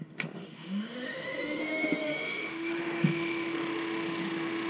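Vacuum cleaner switched on with a click; its motor whine rises in pitch as it spins up, then runs steadily.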